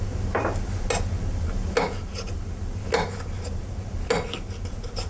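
Kitchen knife cutting strips of roasted pepper, the blade knocking on a wooden cutting board: four sharp taps about a second apart.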